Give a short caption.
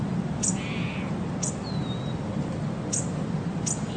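Birds chirping.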